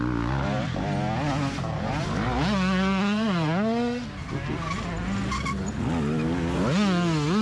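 Several dirt bike engines revving hard as riders pass one after another up a trail, the pitch climbing and dropping sharply with throttle and gear changes, loudest about three seconds in and again near the end.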